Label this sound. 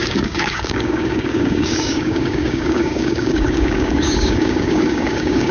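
stirring pot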